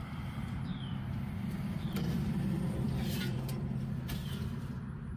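A steady low hum that swells slightly mid-way and then eases off. Over it a bird gives a short, down-slurred chirp about once a second, with a few light clicks and rustles.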